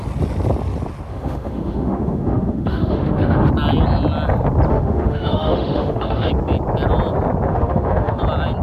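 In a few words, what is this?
wind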